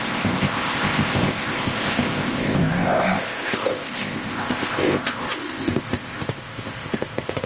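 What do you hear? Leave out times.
Trials motorcycle engine blipped and revved in short bursts as the bike is worked over rocks, its revs rising and falling several times.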